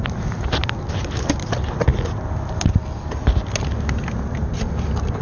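A series of light knocks and clicks as a camp-stove windscreen is handled and set up around a small stove, over a steady low rumble of wind on the microphone.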